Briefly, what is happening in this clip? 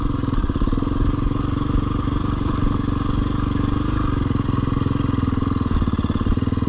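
Husqvarna FE 250 dirt bike's four-stroke single-cylinder engine running continuously under way, its revs rising and falling a little with the throttle.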